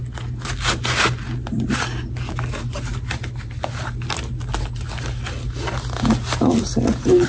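Rustling and small clicks of pens being pulled out of a fabric pen pouch and handled, the pens knocking lightly against each other.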